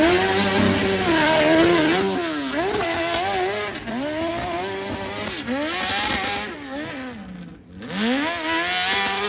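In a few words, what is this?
motorcycle engine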